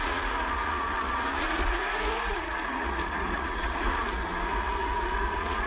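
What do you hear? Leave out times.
Onboard sound of a 600 micro sprint car's engine racing on a dirt oval.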